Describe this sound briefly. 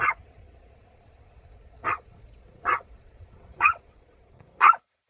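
Chihuahua barking.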